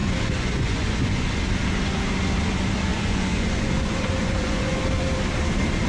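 Steady rumble and hiss of an airliner cabin, with a few faint steady tones over the noise of the engines and air vents.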